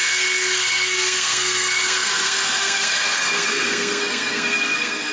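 BlackBoxVac Hurricane vacuum hold-down pump's regenerative blower motors running with a steady whine over a rushing hum. Its tones shift slightly up in pitch about halfway through.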